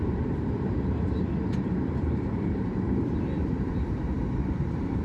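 Cabin noise of a Boeing 737-800 rolling on the runway, heard from a window seat: its CFM56-7B turbofan engines running, a steady low rumble with a steady hum.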